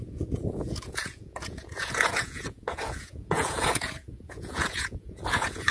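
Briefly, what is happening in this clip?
Small trowel scraping wet cement mortar against a concrete wall, packing and smoothing it in many short, irregular strokes, over a low background rumble.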